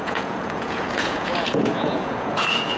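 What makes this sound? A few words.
catcher's mitt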